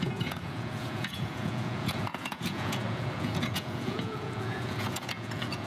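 Irregular metallic clinks and taps as a new center bolt is worked through the stacked leaf spring plates, over a steady low rumble.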